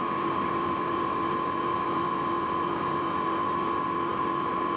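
Steady mechanical hum holding two even pitches, one high and one lower.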